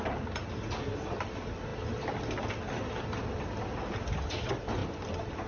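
Waste-sorting machinery running: a rotating trommel screen and conveyor give a steady low rumble with a faint hum, and mixed municipal waste clatters and knocks irregularly as it tumbles, with one louder knock near the end.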